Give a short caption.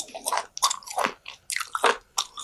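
Close-miked chewing of raw beef liver and omasum: wet, crunchy mouth sounds in quick succession.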